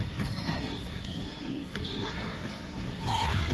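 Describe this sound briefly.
Balls bouncing on a wooden gym floor, irregular thuds echoing around a large hall.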